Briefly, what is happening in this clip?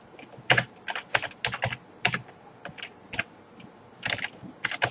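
Typing on a computer keyboard: faint, irregular keystrokes in short runs with brief pauses between them.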